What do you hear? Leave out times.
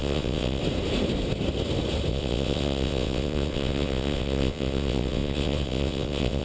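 Steady low rumble of a car driving along a road: tyre and wind noise with no distinct engine note.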